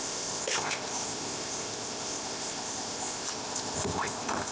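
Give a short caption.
Kayak paddling on calm water: a steady wash of water.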